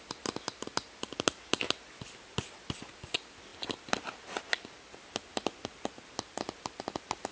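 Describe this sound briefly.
Fingertips tapping and scratching on thin wooden cutout figures.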